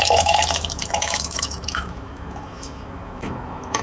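Thick tomato and pepper sauce poured from a metal ladle into a glass jar, plopping and splattering wetly for about two seconds. Then comes a quieter stretch with a few faint clicks near the end.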